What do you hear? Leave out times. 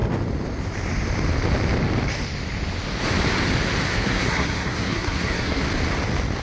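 Freefall wind rushing over the camera's microphone: a loud, continuous rush of noise that swells and dips as the camera flyer moves through the air.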